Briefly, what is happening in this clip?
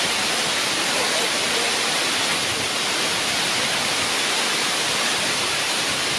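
Wide curtain waterfall pouring steadily into its plunge pool, a constant even rush of falling water.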